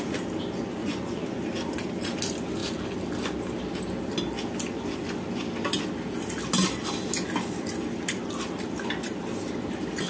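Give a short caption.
Eating by hand from stainless steel bowls: small clicks and taps of fingers and metal bowls and quiet chewing over a steady low hum.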